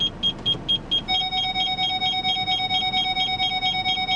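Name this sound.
car warning chime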